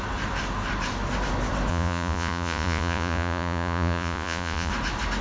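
Thin paintbrush stroking black paint onto canvas paper: a run of short, faint scratchy strokes over a steady low hum.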